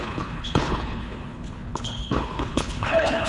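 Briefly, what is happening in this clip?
Tennis balls struck by rackets and bouncing on an indoor hard court, a string of sharp pops that echo in the large hall.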